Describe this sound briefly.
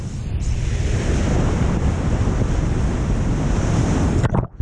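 Big whitewater rapid rushing and crashing around a kayak, heard from a camera on the boat, with water and wind buffeting the microphone.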